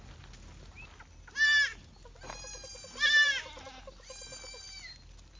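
Goats in a herd bleating: several separate bleats, the loudest about one and a half seconds in and again about three seconds in, one of them wavering.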